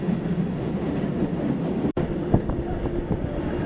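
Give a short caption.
Running noise of a passenger train carriage heard from inside: a steady rumble of wheels on the track with scattered clicks and rattles.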